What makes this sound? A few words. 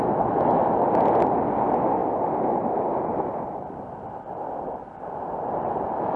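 wind noise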